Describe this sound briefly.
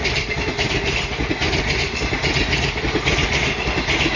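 Passenger train passing close by on the adjacent track, its wheels clattering over the rail joints in a fast, even rhythm over a steady rumble.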